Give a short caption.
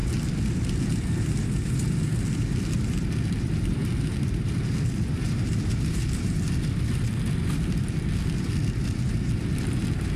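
Boeing 737-800's CFM56-7B jet engines heard inside the cabin from a seat over the wing: a loud, steady low rumble with a fainter hiss above it.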